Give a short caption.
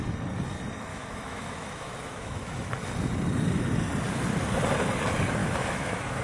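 Small ATV (quad) engines running on a dirt trail.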